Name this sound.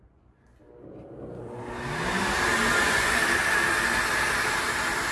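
flow bench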